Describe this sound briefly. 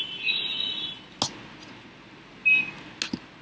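Computer mouse clicks.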